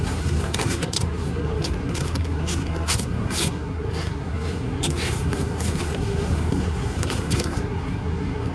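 Foil-lined snack bag of Cheez Doodles baked puffs crinkling as a hand rummages through the puffs, giving irregular sharp crackles and crunches over a steady low hum.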